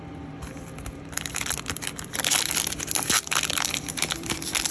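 Crinkly foil wrapper of a Yu-Gi-Oh OTS Tournament Pack 16 booster pack being crumpled and torn open by hand, a dense crackle that starts about one and a half seconds in.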